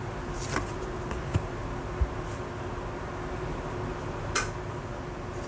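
Tarot cards being handled in a flip-through: a few short clicks and taps of card on card, the loudest about four and a half seconds in, over a steady background hiss and hum.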